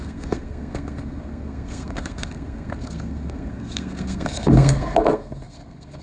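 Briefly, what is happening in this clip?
Handling of a small cardboard product box and its packaging: faint rustling.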